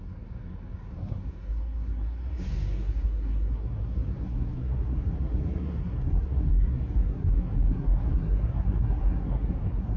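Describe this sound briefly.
Low rumble of a car driving, heard from inside the cabin: it grows as the car pulls away from a stop and gathers speed.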